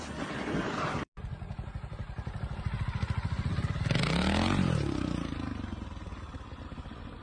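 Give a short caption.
Trials motorcycle engines revving in short blips that rise and fall back several times.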